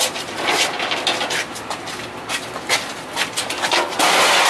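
Irregular metal clanks and rattles of a barbecue grill being handled and lifted off a cart, followed about four seconds in by a loud rushing noise lasting about a second.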